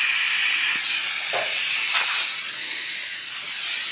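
Oxy-fuel gas welding torch flame hissing steadily while it heats a magnesium sheet and filler rod, growing quieter in the second half.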